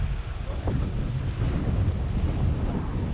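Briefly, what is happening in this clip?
Wind buffeting the microphone of a camera on a moving bicycle, a loud, steady low rumble, with tyre and road noise underneath.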